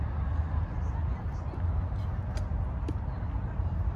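Steady low outdoor background rumble, with a couple of faint clicks about two and a half and three seconds in.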